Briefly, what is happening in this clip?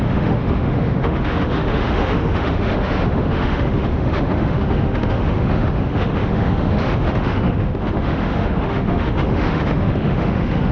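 Loud, steady wind buffeting the microphone of a moving rider.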